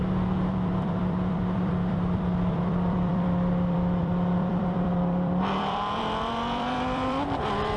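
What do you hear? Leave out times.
Tuned Dodge Viper GTS V10 and boosted Ford Mustang GT 5.0 V8s racing at full throttle. Engine pitch climbs through the gears and drops back at each shift, across three abruptly cut runs.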